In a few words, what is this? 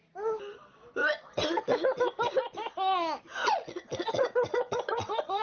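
baby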